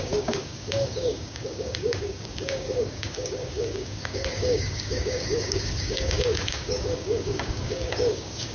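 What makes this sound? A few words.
bird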